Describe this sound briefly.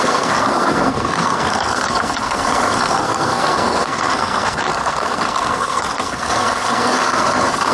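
Electric dirt bike ridden over a rocky trail: tyres crunching over loose stones and the bike rattling, a steady loud noise.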